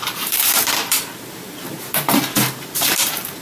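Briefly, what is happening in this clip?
Small hard objects clicking and rattling against the bottom of an emptied desk drawer as a cat bats them around with its paws. The sound comes in several short bursts of quick clicks.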